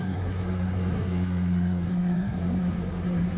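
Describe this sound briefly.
Cabin noise of a Cessna 402C's twin piston engines and propellers at high power during takeoff and climb, a loud, steady drone.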